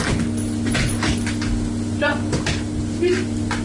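A dog's claws and paws tapping and knocking on a tiled floor as it jumps up and lands during tricks: a scatter of sharp clicks, with one short high-pitched vocal sound a little over two seconds in.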